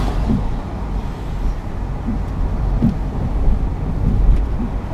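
Car driving on a wet road, heard from inside the cabin: a steady low rumble of road and tyre noise, with the brief hiss of an oncoming vehicle passing just after the start.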